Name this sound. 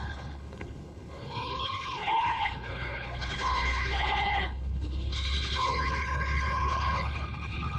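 goat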